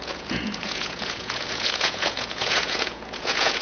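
Packaging of a cross-stitch kit crinkling as it is handled and opened, an uneven run of crackles.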